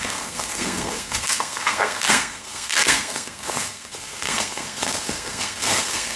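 Plastic bubble-wrap packaging crinkling and rustling as it is handled and pressed, with two louder crackles about two and two and a half seconds in.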